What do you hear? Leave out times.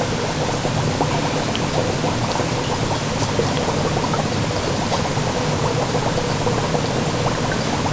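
Dry ice fizzing and crackling on a volcano cake, a steady bubbling hiss.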